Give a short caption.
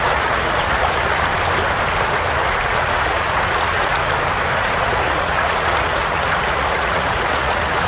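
Shallow river water flowing and rippling over rocks in a steady, even rush, with a low rumble underneath.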